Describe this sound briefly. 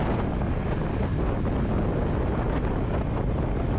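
Heavy wind buffeting on the camera microphone, steady and loud, over a Honda Highness CB350 motorcycle's single-cylinder engine running at road speed on the expressway.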